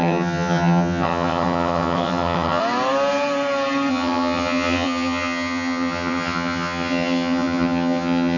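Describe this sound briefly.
Racing snowmobile engines running at high revs as the sleds skim across open water.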